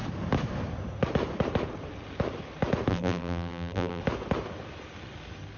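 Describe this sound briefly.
Aerial fireworks shells bursting.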